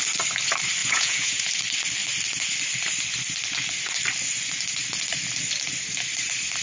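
Whole spice seeds frying in hot oil in an iron kadai: a steady sizzle full of quick sharp pops and crackles, easing slightly toward the end.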